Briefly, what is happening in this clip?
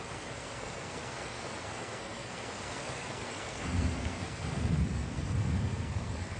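Steady rain with thunder rumbling in slow rolls.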